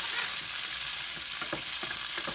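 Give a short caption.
Vegetables frying in a hot stainless-steel sauté pan.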